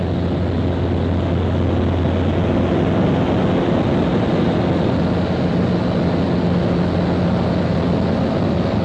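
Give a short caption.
Microlight trike's engine and pusher propeller running steadily with heavy wind rush.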